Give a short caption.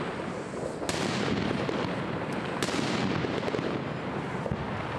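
Pyrostar Super Centipede firecracker mat going off in a dense, unbroken rattle of cracker bangs.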